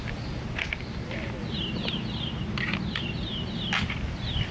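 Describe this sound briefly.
Packaging being handled and opened by hand.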